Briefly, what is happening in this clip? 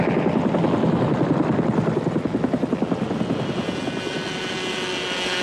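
Helicopter flying over.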